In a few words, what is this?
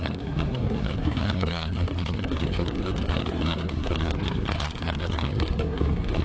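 wind noise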